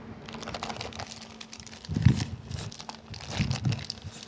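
Clear plastic bag crinkling as hands pull a boxed microphone out of its packaging, with a few dull knocks against the box, the loudest about two seconds in.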